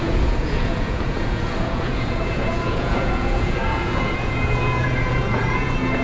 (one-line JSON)
{"title": "Taipei Main Station, Taiwan - walking in the Station", "date": "2014-02-10 19:46:00", "description": "Follow the footsteps, From the underground MRT station to mall, Clammy cloudy, Binaural recordings, Zoom H4n+ Soundman OKM II", "latitude": "25.05", "longitude": "121.52", "timezone": "Asia/Taipei"}